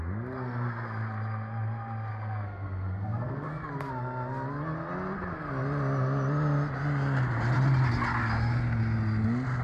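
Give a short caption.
Lada 2107's four-cylinder engine revving up and down over and over as the car is driven hard.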